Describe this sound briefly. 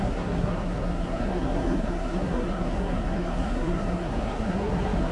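Steady rushing of wind and the ferry's running noise on an open deck of a ship under way.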